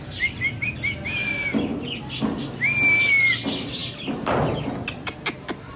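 Small birds chirping: a quick run of short rising chirps, then two longer held notes. A short rushing noise comes about two-thirds of the way through, and a few sharp clicks near the end.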